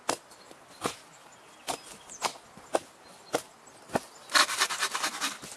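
Hatchet chopping into a fallen pine log: about eight sharp chops at an uneven pace, roughly half a second apart. Near the end comes about a second of rapid rasping from a bow saw cutting the wood.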